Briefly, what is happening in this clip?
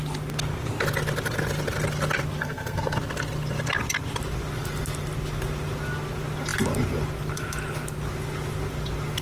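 Sharp clicks and small plastic-and-metal handling noises from pliers and a plastic safety-sensor bracket.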